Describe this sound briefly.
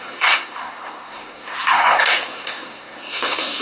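Fabric camera shoulder strap being handled.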